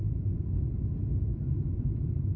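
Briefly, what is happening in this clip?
Cabin sound of a United Airlines Boeing 777-200 climbing out just after takeoff: the steady, deep rumble of its twin Pratt & Whitney PW4000 turbofans at climb power.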